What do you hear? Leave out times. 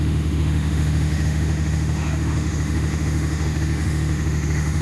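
1930s White Superpower truck tractor engine idling steadily, running for the first time in 30 years.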